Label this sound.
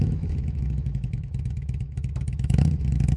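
motorcycle engine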